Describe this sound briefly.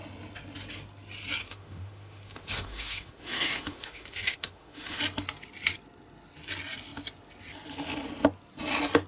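Snap-off craft knife cutting printed card along an aluminium ruler on a cutting mat: irregular short scraping strokes with sharp clicks and clinks of the metal ruler being shifted.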